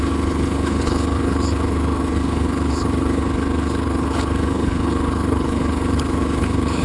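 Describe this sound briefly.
Steady low mechanical hum with a few fixed tones, like a motor or engine idling.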